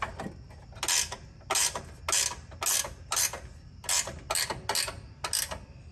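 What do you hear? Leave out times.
Hand socket ratchet clicking as it tightens bolts on a lawn tractor's hitch mount. It runs in a long fast stretch of clicks early on.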